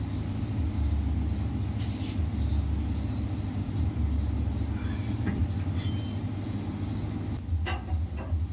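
A steady low hum, a light knock about one and a half seconds in as a pan is set down, then a quick run of sharp clicks in the last two seconds as a gas stove burner is lit.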